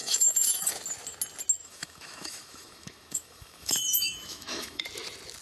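Steel chain frozen in liquid nitrogen clinking as it is set on an anvil, then one sharp hammer blow about four seconds in that rings off the anvil. The blow snaps a link made brittle by the cold.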